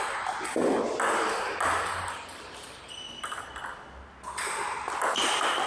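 Table tennis ball clicking off the bats and the table: a few knocks in the first two seconds, then after a quieter spell a serve and rally start near the end, with hits and bounces coming several times a second.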